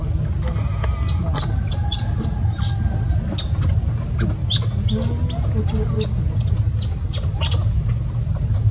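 High-pitched animal chirps and squeaks, several a second, from about half a second in until near the end, over a steady low rumble.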